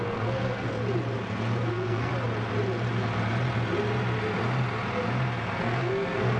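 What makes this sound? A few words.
tractor engine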